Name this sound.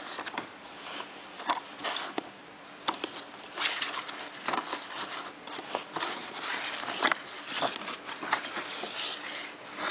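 paper packaging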